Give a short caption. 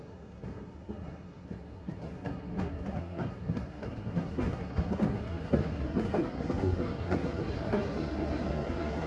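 ČD class 163 electric locomotive approaching and rolling by, its wheels clattering with irregular sharp knocks over rail joints and points.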